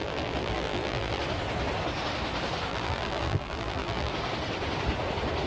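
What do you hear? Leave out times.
Reading T-1 4-8-4 steam locomotive 2102 running with its train, a steady rumble and rail clatter.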